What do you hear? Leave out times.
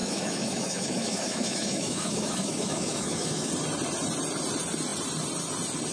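Water running steadily from a hose into a bucket of soapy wash water, churning up foam.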